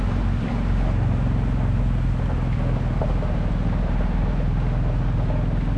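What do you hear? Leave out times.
BMW GS adventure motorcycle's boxer-twin engine running steadily under way, a continuous low rumble with no breaks.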